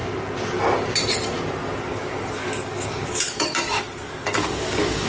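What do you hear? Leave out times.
Bread slices toasting in butter on a nonstick tawa, sizzling steadily, with frequent short scrapes and taps of a spatula against the pan as the slices are spread and turned.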